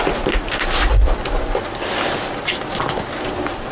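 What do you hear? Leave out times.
Soft rustling and scattered small clicks close to the microphone as two cats rub together and are petted.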